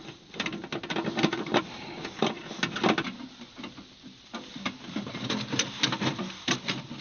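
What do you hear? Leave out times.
Small sheet-metal camp wood stove and its sectioned stovepipe being handled and fitted together with gloved hands: irregular metal clicks, clinks and scrapes, with rustling of clothing and gear.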